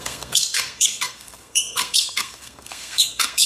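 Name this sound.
squeaky toy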